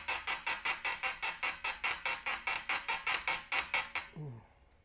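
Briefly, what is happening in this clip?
Seized brass tube of a vintage bugle squeaking in its corroded, oil-soaked joint as it is twisted by hand.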